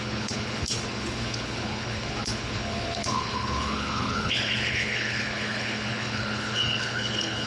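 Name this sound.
screwdriver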